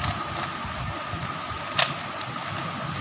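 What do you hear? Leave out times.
Plastic 3x3 Rubik's cube being turned by hand: scattered short clicks of the layers snapping round.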